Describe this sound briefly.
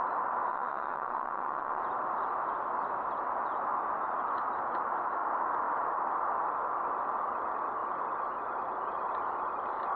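Steady rushing noise of water flowing over a river weir.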